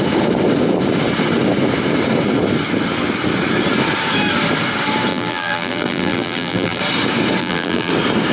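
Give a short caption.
Doosan DX225LCA crawler excavator's diesel engine running steadily under working load as it digs sand and swings the loaded bucket over a truck.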